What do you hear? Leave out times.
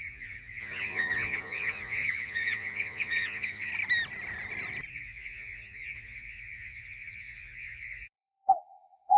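Many birds chirping at once in a dense, continuous chatter.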